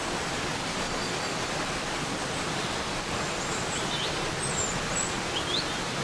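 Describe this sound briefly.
Waterfall falling steadily into a rock pool, an even rushing hiss, with small birds chirping in short bursts over it several times.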